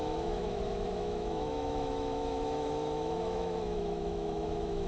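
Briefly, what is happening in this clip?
Brushless motors and 5-inch propellers of a 250-size FPV racing quadcopter, heard from its onboard camera: a loud buzzing whine of several close pitches that rise and fall together with the throttle.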